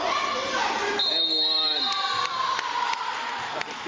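Basketball bouncing on a gym's hardwood court amid players' and onlookers' voices and shouts.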